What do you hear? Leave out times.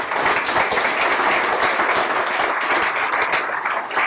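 Audience applause: many people clapping, starting suddenly and holding steady.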